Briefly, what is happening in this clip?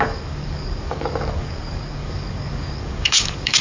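Sandpaper rubbing by hand on a small brass lighter part.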